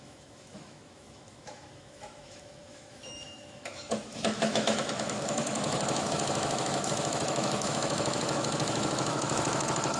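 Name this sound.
spangle machine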